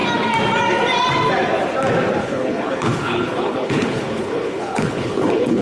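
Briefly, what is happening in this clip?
A basketball being dribbled on a gym floor, repeated bounces under people's voices calling out in the gym.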